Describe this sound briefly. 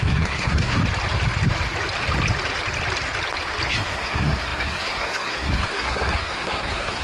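Shallow creek water trickling and running over rocks as a steady hiss, with irregular low bumps on the microphone.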